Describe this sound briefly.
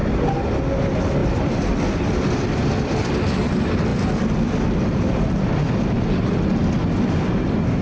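Intermodal freight train's loaded container wagons passing close by at speed, a steady, loud noise of steel wheels running on the rails.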